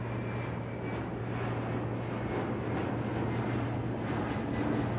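Small plane's engine droning steadily with a constant low hum as the plane flies in, growing a little louder near the end.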